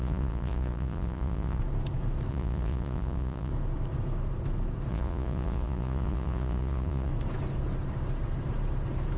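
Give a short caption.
Mercedes-Benz Actros 510 hp lorry's straight-six diesel engine running under way, heard inside the cab with steady road and tyre noise.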